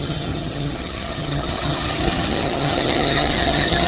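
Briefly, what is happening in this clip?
Go-kart engines running as the karts lap the track, the engine note rising and falling slowly with the throttle.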